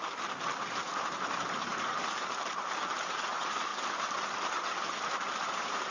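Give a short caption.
Heavy rain mixed with small hail beating down in a loud, even hiss.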